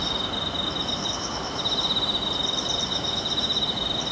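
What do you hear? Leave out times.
Night insects chirping.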